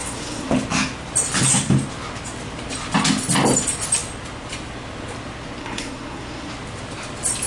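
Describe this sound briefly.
A dog whimpering several times, with clicks of forks on plates between.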